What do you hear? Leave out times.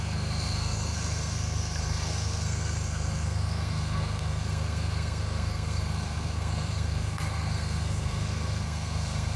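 Insects chirping and trilling high and thin over a steady low hum.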